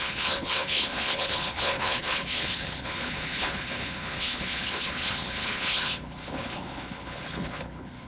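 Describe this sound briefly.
Paper towel scrubbed back and forth over the bottom of a cast iron skillet in quick repeated strokes, wiping off the loose rust left after fire-cleaning.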